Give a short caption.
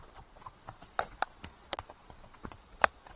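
Horses' hooves at a walk on a dirt forest trail: irregular hoof strikes, a few of them louder knocks.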